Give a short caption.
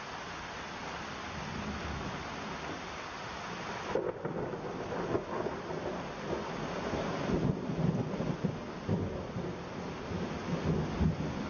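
Thunderstorm: heavy rain falling with thunder.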